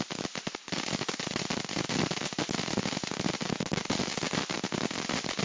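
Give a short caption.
Ground fountain fireworks spraying sparks with a dense, loud crackling hiss.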